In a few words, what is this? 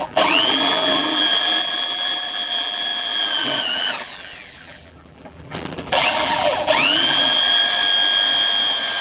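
electric drill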